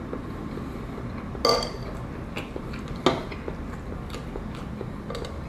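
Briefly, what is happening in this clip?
Metal spoon and chopsticks knocking against a ceramic ramen bowl while stirring noodles. A few scattered clinks.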